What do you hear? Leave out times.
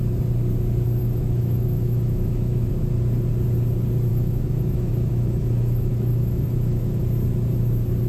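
Albin 28 TE's inboard engine running steadily at about 3,500 rpm under way, heard at the helm as an even low drone. The run is smooth, with no vibration.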